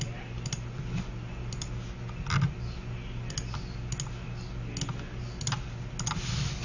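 Computer mouse buttons clicking at irregular intervals, about a dozen sharp clicks, over a steady low electrical hum.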